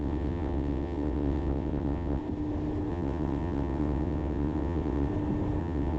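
Motorboat running at steady speed: a constant engine drone with one unwavering tone over heavy rushing wind and water noise.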